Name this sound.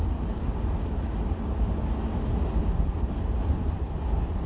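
wind noise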